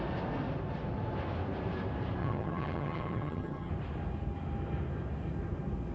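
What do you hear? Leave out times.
Jet airliner engines.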